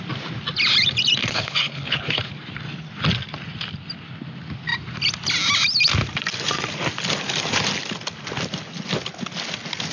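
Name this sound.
loppers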